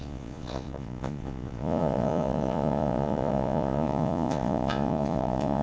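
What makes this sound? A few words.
rumble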